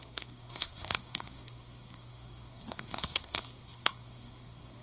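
Clear plastic zip-lock bag holding a WWAN card crinkling as it is handled in the hand, in two short spells of crackles, with one sharp click about four seconds in.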